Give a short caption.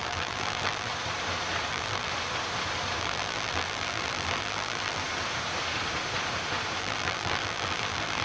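Boeing 787-9 flight deck during the high-speed takeoff roll at takeoff thrust: a steady, dense rush of engine and airflow noise.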